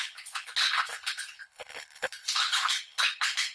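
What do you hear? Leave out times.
Irregular clatter, knocks and scrapes of a spirit level and wooden packer offcuts being handled and set down against the wall and floorboards, in short clusters with brief pauses.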